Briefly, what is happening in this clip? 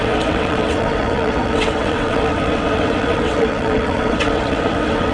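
Metal lathe running steadily at about 200 RPM while a nitride-coated drill bit in the tailstock chuck is hand-fed into a rifle barrel, pre-boring the chamber. A steady hum with one constant tone, broken by a few light ticks.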